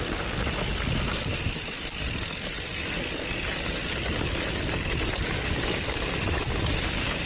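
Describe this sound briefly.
Mountain bike riding down a rocky technical trail: a constant clatter of tyres over stones and the bike rattling and knocking over bumps, over a low, uneven rumble.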